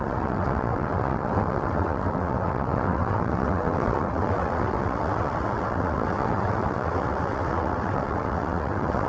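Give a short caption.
Bayliner Capri 2052 cuddy-cabin motorboat running at speed: a loud, steady rush of wind, water and engine drone, with wind on the deck-mounted microphone.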